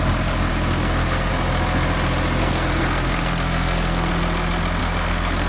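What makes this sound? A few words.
tractor engine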